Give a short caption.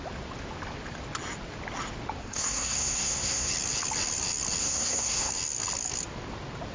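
Fishing reel cranked fast to bring in a hooked crappie.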